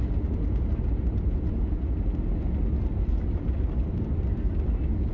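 Steady low rumble inside the cabin of an Airbus A321neo rolling down the runway just after touchdown: engine noise and the landing gear on the runway, with a few faint clicks on top.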